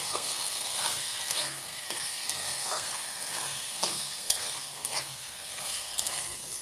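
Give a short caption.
Pigeon meat sizzling steadily in spiced masala in a wok, freshly added to the hot paste. A metal spatula stirs and scrapes it, making frequent light scraping clicks.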